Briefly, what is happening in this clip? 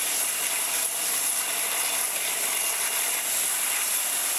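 Class 52 'Western' diesel-hydraulic locomotive D1010 under power, its twin Maybach V12 engines running with a loud steady drone and a high whine, heard from a carriage window behind it with wind and wheel noise.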